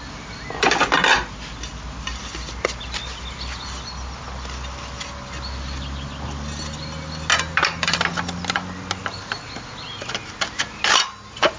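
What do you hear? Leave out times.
Light metallic clinks and knocks.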